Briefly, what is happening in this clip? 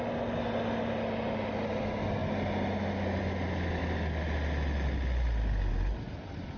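Mercedes-Benz Unimog's diesel engine working under load as the truck pushes through deep snow.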